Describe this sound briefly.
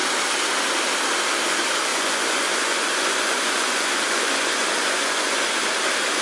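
Small waterfall pouring over mossy rock ledges and splashing into a shallow plunge pool: a steady rush of water, mostly high with little deep rumble.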